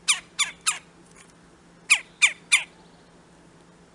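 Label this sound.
woodpecker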